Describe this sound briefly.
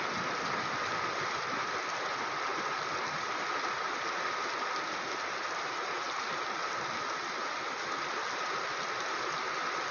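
Heavy rain pouring steadily as one dense, even hiss, with a steady high-pitched tone running through it.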